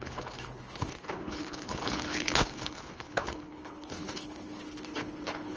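Sheets of paper being handled and shuffled, with rustles and light clicks, the loudest about two seconds in, over a steady low hum.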